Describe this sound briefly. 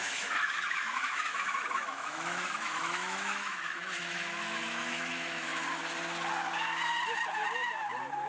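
A car being drifted: its engine is revved up and down again and again while the tyres squeal and skid through long slides.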